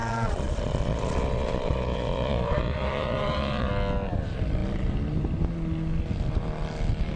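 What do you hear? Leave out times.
Gas engines of radio-controlled aerobatic model airplanes in flight, their propeller note changing pitch.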